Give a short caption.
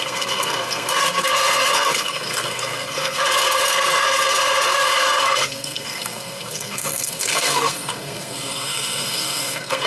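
Kitchen tap running into a stainless-steel sink while raw chicken fillets are rinsed in a plastic tray. The rush of water rises and falls as the stream hits hands, plastic and meat.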